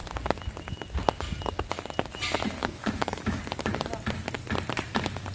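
Light rain drizzling onto an umbrella held overhead: a dense, irregular scatter of sharp drop taps on the fabric close by.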